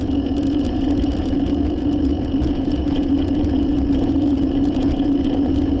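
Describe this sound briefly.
Riding noise picked up by a handlebar-mounted camera on a moving bicycle: a steady drone with low rumble from wind, tyres and frame vibration, and a few knocks and rattles as the bike goes over bumps in the road.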